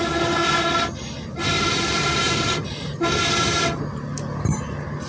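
Three blows through a long blowpipe into a wood fire to fan the flames, each a rush of air carrying a hollow, horn-like tone, the third shorter than the others. A single sharp knock follows about four and a half seconds in.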